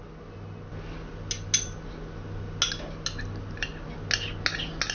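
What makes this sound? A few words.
spoon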